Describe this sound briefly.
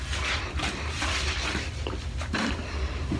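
Scrub sponge rubbing and swishing against a porcelain toilet bowl in soapy water, a few soft scrubbing strokes over a low steady hum.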